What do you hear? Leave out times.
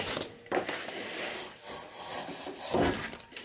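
Drawknife shaving a wooden handle blank.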